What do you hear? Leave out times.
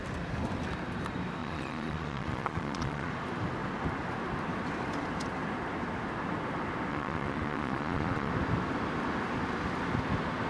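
Road and tyre noise of a car driving, heard from inside the cabin.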